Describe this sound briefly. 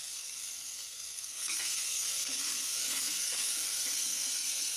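Ginger-garlic paste sizzling in hot oil with whole spices in an aluminium pressure-cooker pan, a steady loud hiss.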